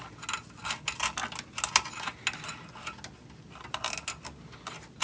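Irregular light clicks, taps and rustling of a braided U.2 cable and its connector being pulled through a hole in a sheet-metal PC case, knocking against the metal chassis.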